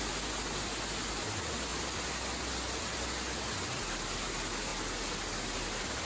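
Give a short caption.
Creek water pouring over a small waterfall, a steady, dense rush.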